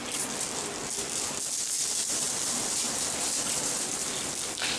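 Light rattling patter of small handheld ASMR props being shaken and tossed near the microphone: scattered short strokes with a louder flurry about one and a half seconds in, over a steady ambience bed.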